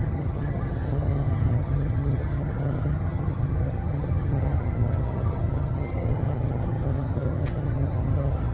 Marina Kalkan, Turkey - 914 distant parties
Distant recording of multiple parties happening in Kalkan city.
AB stereo recording (17cm) made with Sennheiser MKH 8020 on Sound Devices MixPre-6 II.